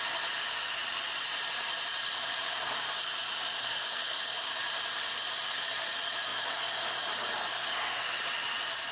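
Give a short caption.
JET combination belt-and-disc sander running.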